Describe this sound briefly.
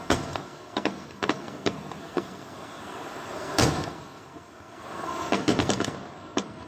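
Fireworks display: a running barrage of firecracker bangs and explosions, coming in irregular clusters of quick cracks.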